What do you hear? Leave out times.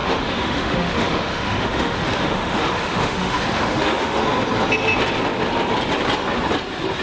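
Trams running on street track: steady rolling and rail noise from passing tramcars, including a modern yellow tram close by and the red four-axle heritage car 602 rebuilt from a 1925 Oerlikon series.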